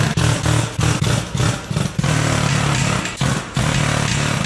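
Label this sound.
impact wrench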